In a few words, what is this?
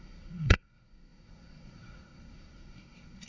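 carabiner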